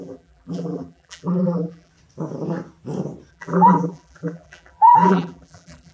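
Beagle puppy play-growling at a toy mouse in short repeated bursts, about one every half second or so, with high yelping notes in the loudest bursts about three and a half and four and a half seconds in.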